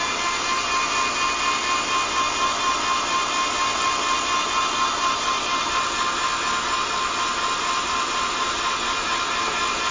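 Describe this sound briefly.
Geek Chef stand mixer running steadily, its wire whisk beating a thick cooked-flour frosting base in a stainless steel bowl: an even motor whine over the whirring of the whisk.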